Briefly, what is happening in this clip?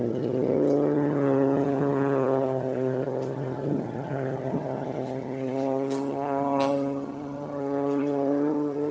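Propeller engine of an aerobatic plane flying loops overhead, its pitch sliding up and down and its sound swelling and fading as it turns.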